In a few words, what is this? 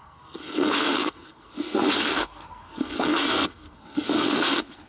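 footsteps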